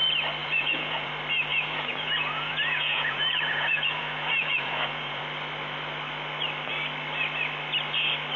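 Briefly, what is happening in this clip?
Night-time animal calls.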